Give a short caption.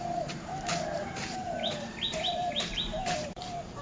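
Chickens clucking and calling in a string of short wavering calls.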